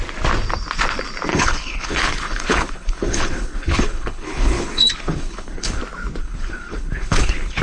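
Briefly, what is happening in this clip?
A hiker's footsteps on a wooden boardwalk and hard ground, an irregular run of dull thuds.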